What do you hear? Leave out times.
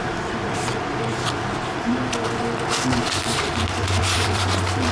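Crisp paper pages of a handmade journal being turned and handled: irregular rustling, crinkling and soft flicks of paper.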